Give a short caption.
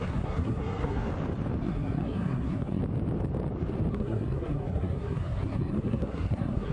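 Wind buffeting the microphone of a camera carried on a moving electric bike: a steady, loud, low rumble.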